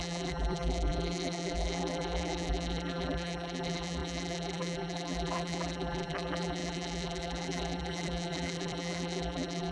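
A metal slotted spoon clinks against a frying pan of scrambled eggs three times about halfway through, the last clink the loudest. Under it runs a steady rushing noise with a low rumble.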